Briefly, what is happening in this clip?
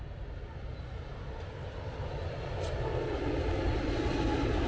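ČD Cargo freight train with electric locomotives 130 001 and 163 245 at the head, approaching and passing with the rumble of wheels on rail.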